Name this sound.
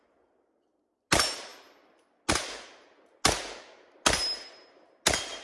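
rifle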